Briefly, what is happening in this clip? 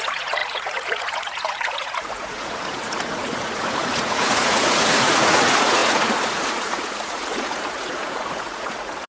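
A run of nature-sound tracks.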